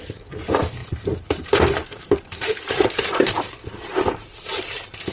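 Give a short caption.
Plastic shrink wrap being torn and crinkled off a cardboard box.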